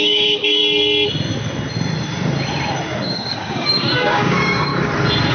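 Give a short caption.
Motorcycle engine and road noise while riding through city traffic, with vehicle horns sounding.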